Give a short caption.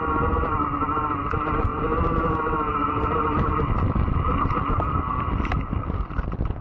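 Fat-tire electric bike riding through brush: a steady whine from the motor and tyres over wind rumble on the microphone, with scattered ticks and snaps.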